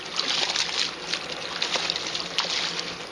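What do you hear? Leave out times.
Water splashing in short bursts beside a small boat as a hooked largemouth bass thrashes at the surface, over a steady low hum.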